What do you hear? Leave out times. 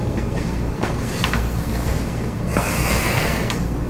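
Sheets of paper being handled and folded.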